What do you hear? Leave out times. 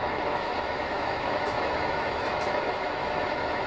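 Steady hiss of receiver noise from a Kenwood TS-940 HF transceiver's speaker while its receiver alignment is being adjusted.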